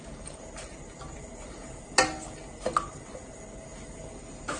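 Tongs knocking lightly against the stock pot twice as green onions are laid into anchovy-and-kelp stock. About four seconds in, the steady hiss of the stock at a rolling boil begins.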